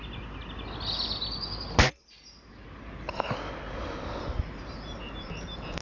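A single shot from a .22 calibre rifle about one and a half seconds in, a sharp crack that cuts off abruptly. Birds chirp before it, and a few small handling clicks follow.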